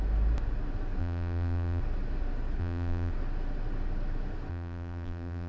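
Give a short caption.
Car's cabin sound in slow traffic, heard through the windscreen-mounted dashcam.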